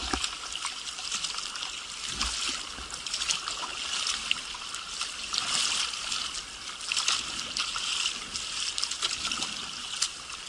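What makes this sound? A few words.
water splashing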